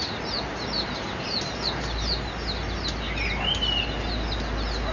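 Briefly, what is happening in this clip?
A kitchen knife cutting and shaving the sheaths off fresh bamboo shoots.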